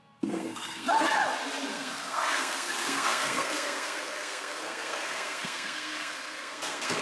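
Restroom toilet flushing: a sudden loud rush of water starts just under half a second in, runs for about seven seconds and fades away near the end.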